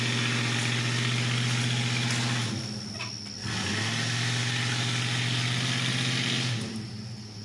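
A motor vehicle engine held at steady raised revs for about three seconds, easing off briefly, then held up again for about three more seconds before dropping back.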